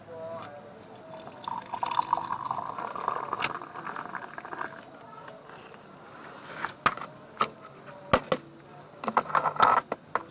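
Liquid poured from a white plastic flask into a small cup for a few seconds, followed by several sharp clinks as cups and the flask are set down. Crickets chirp steadily in the background.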